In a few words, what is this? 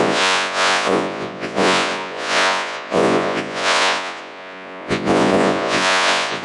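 fireworks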